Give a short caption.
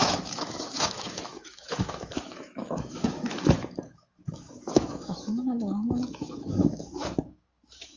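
Gift wrapping paper and plastic being torn and crumpled by hand as a present is unwrapped: irregular rustling, crinkling and ripping with short pauses.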